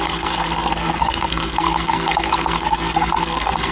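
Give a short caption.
A thin stream of brewed coffee pouring steadily from a coffee machine's spout into a mug, trickling and splashing as the mug fills, with a steady low hum underneath.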